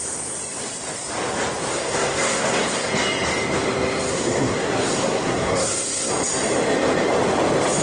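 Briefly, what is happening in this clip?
BNSF double-stack intermodal train rolling past close by: a steady rumble and rattle of wheels on rail, with thin high-pitched wheel squeal coming and going.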